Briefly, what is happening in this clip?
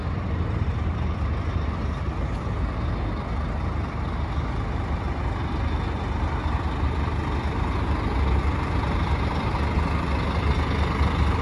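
Scania K440 coach's rear-mounted 13-litre six-cylinder diesel engine idling with a steady low hum, getting gradually louder.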